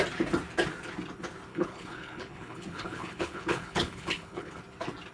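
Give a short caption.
A borzoi wolfing down chunks of meat.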